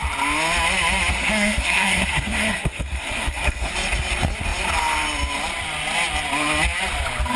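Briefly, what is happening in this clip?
KZ125 shifter kart's 125 cc two-stroke single-cylinder engine running hard on track, heard from on board. Its pitch climbs and drops over and over as it accelerates out of corners and slows into them, with several sudden drops.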